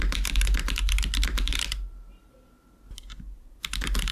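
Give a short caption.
Steady typing on a mechanical keyboard fitted with Akko V3 Cream switches: tactile Cream Blues, stock and lubed, and lubed linear Cream Yellows.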